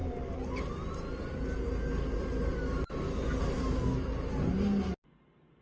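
A vehicle engine running loudly, with one slow tone over it that rises and then falls. The sound breaks briefly about three seconds in and cuts off abruptly at about five seconds.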